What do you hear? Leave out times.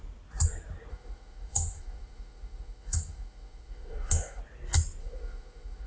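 Computer mouse button clicking: about seven faint, separate clicks at irregular intervals while shapes are picked and dragged.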